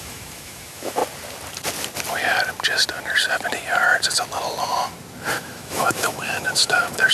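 A man whispering in short phrases, starting about one and a half seconds in, over a faint steady hiss.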